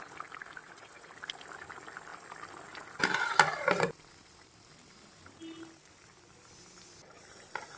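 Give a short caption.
Curry simmering in a lidded pan, a steady fine crackle of small bubbles popping.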